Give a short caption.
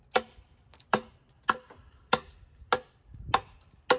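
A hand-forged wrapped eye axe chopping into the edge of a wooden board.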